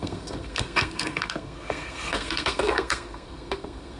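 A smartphone being handled close to its own microphone: fingers tapping and knocking on the phone in a run of sharp clicks, thickest a little past halfway through.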